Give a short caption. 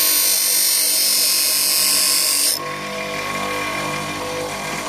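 Bench grinder motor running with a steady whine while a steel knife blank is ground against the wheel to cut the blade bevel, a loud hissing grind.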